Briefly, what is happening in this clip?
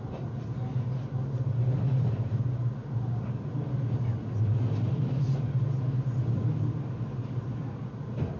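Cabin running noise of an Odakyu 30000 series EXE Romancecar electric train under way.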